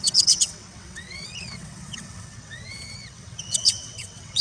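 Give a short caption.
Baby macaque screaming in distress.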